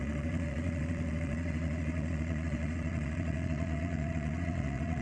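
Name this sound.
diesel engine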